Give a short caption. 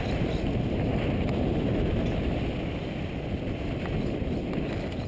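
Wind rushing over a helmet-mounted camera's microphone, mixed with a mountain bike's tyres rolling fast over a dirt trail.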